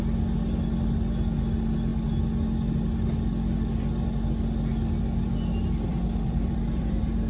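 Cabin noise inside a Kawasaki Heavy Industries C151 MRT train: a steady rumble with a constant low hum as the train pulls into a station.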